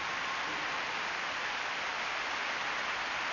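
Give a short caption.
Large arena crowd applauding: dense, even clapping that holds at one level throughout.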